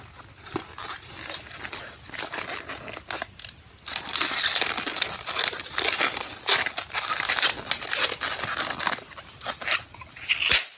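Latex twisting balloons rubbing and creaking against the hands and each other as they are twisted and folded into shape. Near the end there is a single sharp snap, then a smaller one.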